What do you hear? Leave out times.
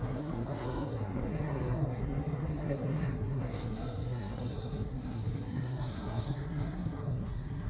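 Airplane passing overhead.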